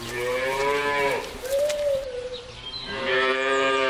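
Cows mooing: a long moo in the first second and a half, a shorter call after it, and a louder long moo about three seconds in.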